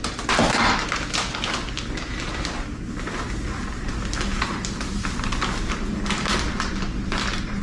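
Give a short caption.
Crinkling and rustling of a bag of confectioner's sugar as it is cut open, tipped and emptied into a mixing bowl.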